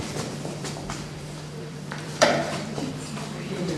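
Uncapping knife scraping the wax cappings off a honey frame in short, faint rasping strokes, with one sharp knock about two and a half seconds in.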